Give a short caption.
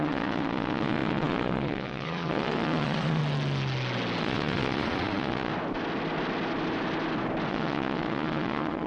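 Propeller-driven fighter engines running with a continuous drone on an old film soundtrack.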